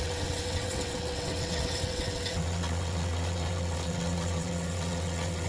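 CAT 259D3 compact track loader's diesel engine running steadily while it drags a power rake through a gravel driveway. About two and a half seconds in the sound changes abruptly to a steadier, deeper engine hum.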